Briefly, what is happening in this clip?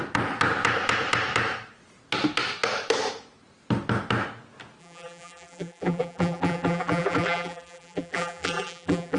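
Hammer tapping nails into rough-cut wooden frame strips in quick runs of strikes.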